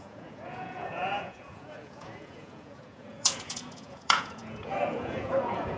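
Two sharp knocks of ball play at a baseball game, a little under a second apart. The first trails off in a short rattle. A voice calls out about half a second in, and more voices follow the knocks.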